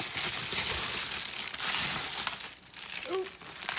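Plastic packaging bag being crinkled and pulled open by hand, a continuous rustling that eases off for a moment about three seconds in.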